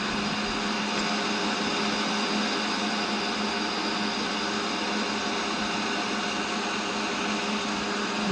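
Steady whir and low hum of a tool and cutter grinder's electric motor running, with no change in pitch.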